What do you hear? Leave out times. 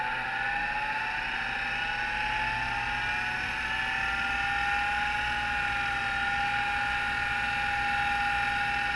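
Miniscribe 2012 MFM hard drive in an IBM 5150 spinning up.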